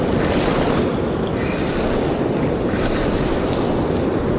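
Steady wind noise on the microphone over surf washing up a sandy beach.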